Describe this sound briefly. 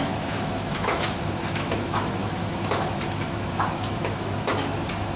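Freshly fried falafel tipped from a perforated frying ladle onto a steel draining tray: hot oil hissing as it streams off, with the falafel clattering onto the metal.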